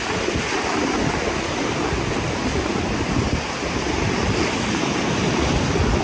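Sea waves washing onto the shore, with wind buffeting the microphone in gusts, strongest near the end.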